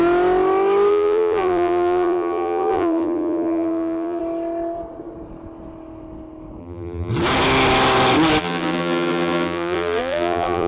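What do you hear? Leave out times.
Ferrari 458's 4.5-litre V8 through a Kline Innovation aftermarket exhaust.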